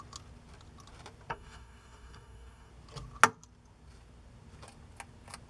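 Scattered light clicks and taps as a superworm is hand-fed to a baby bearded dragon with metal tweezers, with one sharp click about three seconds in.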